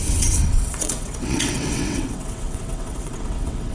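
A few small clicks and taps of metal tweezers on a circuit board, about half a second, one second and one and a half seconds in, over a faint steady background, while a capacitor is lifted off with hot air.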